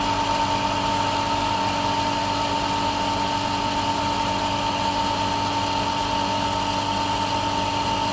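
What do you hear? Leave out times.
Small liquid-circulation pump running with a steady whine and hum, stirring the tank water into fine bubbles.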